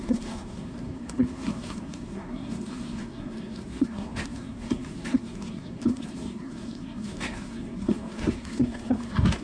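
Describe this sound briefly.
A hand kneading mashed potato and corn flour in a glass bowl: irregular light taps and clicks of fingers knocking against the glass. A steady low hum runs underneath.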